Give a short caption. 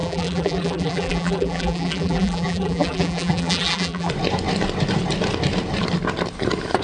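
Wooden spoon stirring and scraping a simmering flour-and-water mixture in an aluminium pot, with many short knocks and scrapes against the pot, over a steady low hum.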